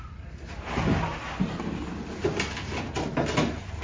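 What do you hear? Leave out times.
Handling noise as a steel truck tailgate is laid flat on a plywood board and tools, including a cordless drill and a plastic drill-bit case, rest on it: a run of light knocks, taps and scrapes.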